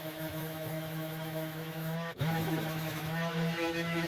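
DeWalt 20-volt cordless random orbital sander running against a rusty cast iron drain pipe, a steady motor hum with a brief break a little past halfway. It is sanding off thick paint and rust over a suspected crack.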